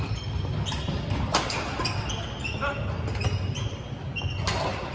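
Badminton rally sounds in a reverberant gym: sharp racket strikes on the shuttlecock and repeated short, high-pitched squeaks of court shoes on the hardwood floor, over a low steady hum of the hall.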